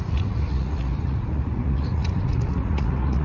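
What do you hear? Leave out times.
Steady low outdoor rumble with scattered small clicks and scuffs from toddlers' shoes and hands on asphalt as they crouch and pick at small objects on the ground.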